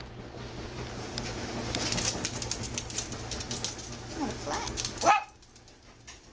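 A dog moving about, with a steady rustling and many small clicks, then two short yelps that rise steeply in pitch after about four and a half seconds, the second the loudest. The rustling cuts off abruptly right after.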